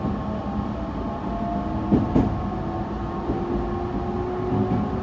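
Meitetsu 3100 series electric train running, heard from inside the passenger car: steady wheel-on-rail rumble under a motor whine whose pitch rises slowly, with two sharp knocks a little over two seconds in.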